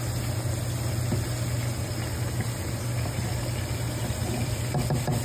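Stovetop cooking: a saucepan of rice at a bubbling boil and pork chops frying in a pan, making a steady hiss. Three quick sharp knocks come about four and a half seconds in.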